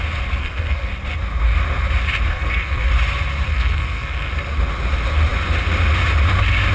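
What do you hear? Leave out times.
Steady wind rush and buffeting on the camera microphone of a Yamaha XJ600 Diversion motorcycle under way, with its air-cooled inline-four engine and the tyre noise muffled beneath.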